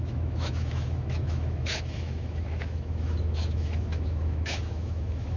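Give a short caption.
A fishing boat's engine running with a steady low drone.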